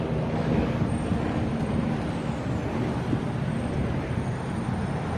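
Steady rushing noise of an e-bike riding across asphalt, with city street traffic and a faint high whine in the background.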